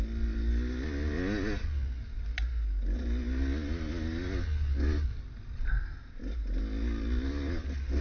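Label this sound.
motorcycle engine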